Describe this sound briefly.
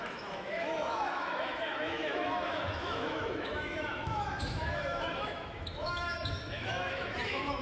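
Dodgeballs thudding and bouncing on a hardwood gym floor, several times, under the continuous overlapping shouts and chatter of players, all echoing in a large gym.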